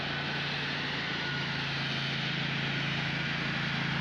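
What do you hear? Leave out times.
Leaf blower engine running steadily at high speed, with a loud rush of air and a steady high whine.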